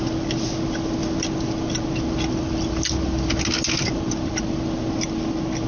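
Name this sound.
plastic wrapper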